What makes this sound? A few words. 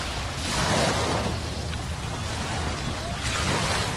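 waves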